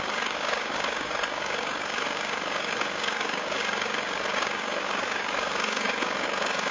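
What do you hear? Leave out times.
Milling machine cutting a metal block with a large milling cutter: a loud, steady grinding cut.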